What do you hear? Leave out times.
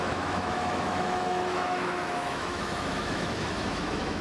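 Enterprise passenger carriages rolling past a platform, their wheels squealing in several high steady tones, with clicks as they cross rail joints.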